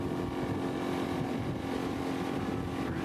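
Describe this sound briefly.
Mercury outboard motor of a Bass Tracker bass boat running under way at a steady speed, an even drone that holds one pitch.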